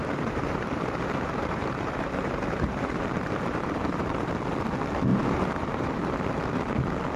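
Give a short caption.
Heavy rain falling steadily on a concrete rooftop, heard from under an umbrella.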